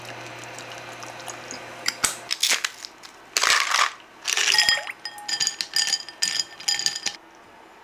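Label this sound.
dishes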